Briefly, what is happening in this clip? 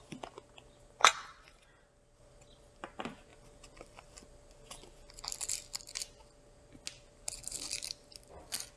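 Clear plastic packaging being handled and opened.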